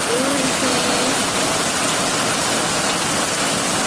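Heavy rain falling steadily, a constant dense hiss.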